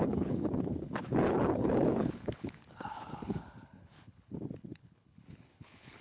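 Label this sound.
footsteps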